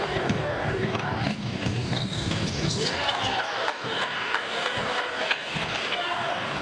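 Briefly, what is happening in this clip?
Basketball game in a large indoor gym: a ball dribbled and bouncing on the hardwood court, mixed with players' and onlookers' indistinct voices calling out.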